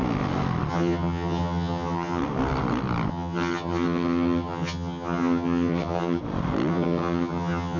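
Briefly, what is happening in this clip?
A four-stroke motocross bike's engine at race pace, heard from the rider's helmet, revving up and falling back over and over as it is ridden hard through corners and jumps.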